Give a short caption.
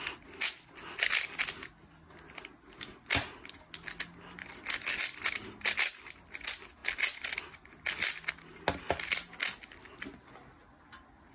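Yulong V2 Magnetic stickerless 3x3 speed cube having its layers turned by hand, giving quick bursts of plastic clicking with short pauses between.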